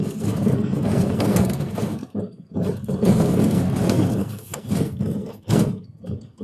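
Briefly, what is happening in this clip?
Noise of a moving car heard from inside: a loud, uneven rumble of engine, road and wind that rises and falls, with a couple of brief dips.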